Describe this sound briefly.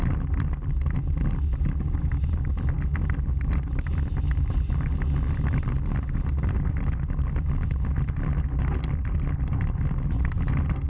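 Vehicle driving on a gravel dirt road, heard from a camera on its front bumper: a steady, loud low rumble of tyres and wind on the microphone, with a constant patter of small gravel clicks.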